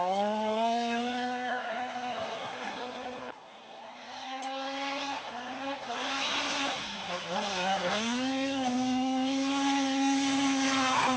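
Citroën C2 R2 rally car's engine revving hard at high speed, the note falling and rising again several times. The sound cuts off suddenly about three and a half seconds in, and then a second hard-driven run is heard, loudest near the end.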